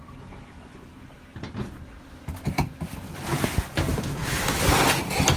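Cardboard boxes being shifted and dragged by hand in a dumpster. There are a few knocks at first, then louder scraping and rustling in the second half.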